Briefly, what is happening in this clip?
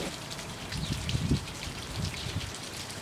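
Mains water running through a homemade PVC-pipe trompe, faintly pattering and trickling as the trompe draws air into the water and builds pressure.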